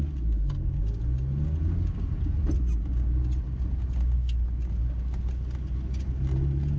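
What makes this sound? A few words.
car engine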